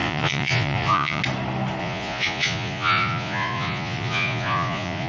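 Five-week-old shih tzu puppies giving a few short, faint, high whimpers and yips. Three pairs of sharp clicks come in the first couple of seconds, over a steady low hum.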